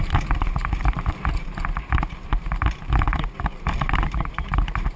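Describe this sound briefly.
Horse-drawn carriage rolling fast over a dirt track: a dense, irregular run of knocks and rattles from the wheels and frame over a low rumble, with the horse's hoofbeats in among them.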